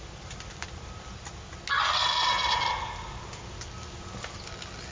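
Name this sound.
wild turkey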